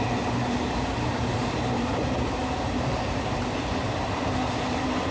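Moving train heard from inside the carriage: a steady running rumble with a low, even hum.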